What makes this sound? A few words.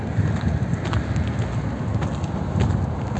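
footsteps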